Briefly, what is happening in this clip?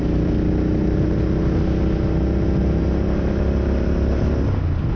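Royal Enfield Continental GT 650's parallel-twin engine under hard acceleration.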